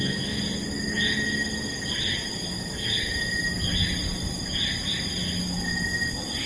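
Night insect chorus of crickets and similar insects: a steady high-pitched ringing trill, with a pulsing call repeating about once a second over it.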